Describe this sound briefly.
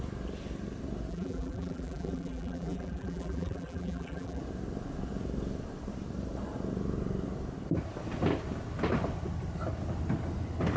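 Domestic cat purring steadily while having its head scratched.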